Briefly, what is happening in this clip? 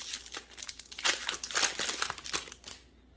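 A Magic.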